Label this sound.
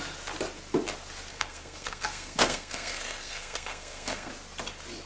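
footsteps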